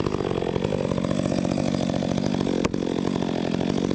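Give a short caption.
Chainsaw running hard and cutting wood, its pitch wavering under load.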